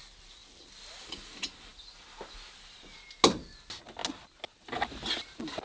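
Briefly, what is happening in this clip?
Interior panels of a van being pried and pulled off: scattered clicks, scrapes and knocks of plastic clips and ceiling-lining board working loose.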